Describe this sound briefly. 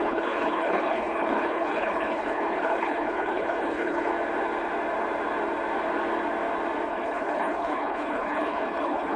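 A large cab tractor's engine running with a steady, unchanging drone.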